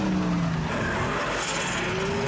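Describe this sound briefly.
Drift cars sliding sideways on a track: engines revving hard, the pitch climbing and falling again and again, over the squeal and scrub of skidding tyres.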